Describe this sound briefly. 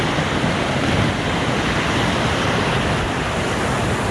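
Small waterfall rushing steadily, a loud, even roar of falling water close by.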